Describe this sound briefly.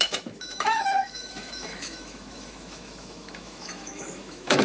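A tearoom door opening: a click of the latch, a short creak and a small shop bell ringing.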